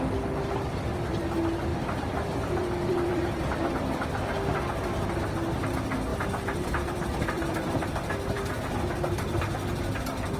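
Metro station escalator ride: a steady mechanical rumble with a run of short, low tones at changing pitches and a patter of clicks in the middle.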